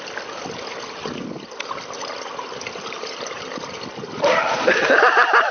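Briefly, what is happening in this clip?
Swimming-pool water lapping and trickling.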